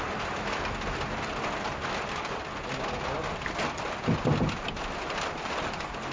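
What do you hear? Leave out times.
Steady background hiss with a few brief knocks and a sharp click of tableware, from eating grilled fish by hand off a plate.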